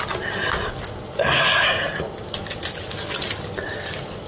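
Soft rustling and crunching of potting soil as a hand presses and firms it around a plant in a plastic pot, with scattered small clicks and one louder rustle about one and a half seconds in.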